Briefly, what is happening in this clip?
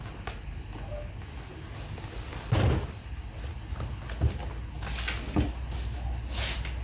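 Handling of a foil-faced fire-resistant document wallet and paper slips: rustling and soft knocks.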